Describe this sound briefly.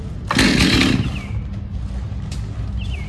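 Chainsaw cutting a palm tree, its engine revving up and down over and over as it bites and eases off.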